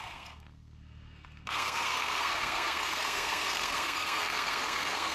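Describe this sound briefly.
Battery-powered electric chainsaw cutting into a tree trunk in bursts.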